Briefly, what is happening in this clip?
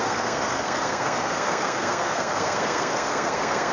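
Mountain stream cascading over boulders close by: a loud, steady rush of white water.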